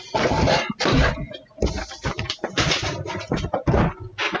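Cardboard box being handled: irregular rustles, scrapes and light knocks of cardboard.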